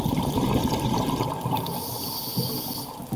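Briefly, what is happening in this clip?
Scuba diver breathing through a regulator underwater: a hissing inhale.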